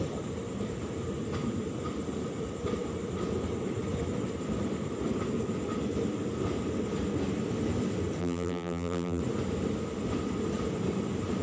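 Indian Railways sleeper-class passenger coaches running past at speed along a station platform: a steady, dense rumble and rattle of wheels on the rails.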